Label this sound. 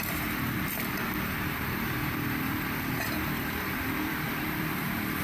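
oil filter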